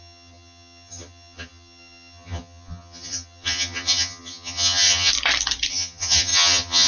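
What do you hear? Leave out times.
Foil wrapper of a Topps Chrome baseball card pack being torn open and crinkled by hand.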